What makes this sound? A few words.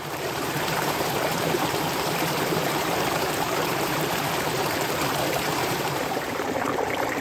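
stream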